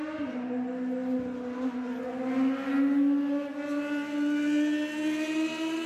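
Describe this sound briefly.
Race car engine under hard acceleration, its note climbing steadily through the revs.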